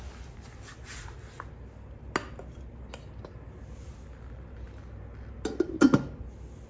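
Carote die-cast nonstick saucepan and its glass lid being handled, with a few scattered light knocks, then a quick cluster of clinks as the glass lid is set onto the pot rim about six seconds in, the loudest sound.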